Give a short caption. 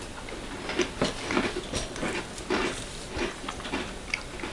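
A person chewing crunchy food with the mouth close to the microphone.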